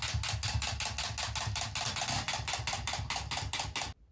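Rapid, even mechanical clicking, about six clicks a second, that stops abruptly about three and a half seconds in.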